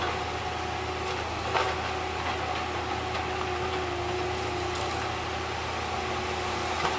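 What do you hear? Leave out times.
Diesel engines and hydraulics of a knuckleboom log loader and a CSI DL 4400 slasher saw running steadily: a constant low drone with a steady whine above it, broken by a few sharp knocks of logs being handled.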